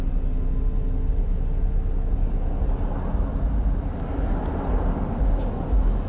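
Inside a Volgabus-6271.G2 articulated city bus under way: steady low rumble of its Yuchai YC6L compressed-natural-gas engine and road noise, with a few light clicks and rattles.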